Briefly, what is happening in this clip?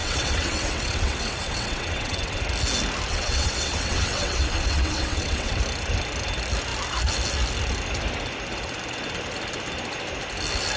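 Fishing reel's ratchet clicking faintly as line is worked against a hooked steelhead, over a low rumble.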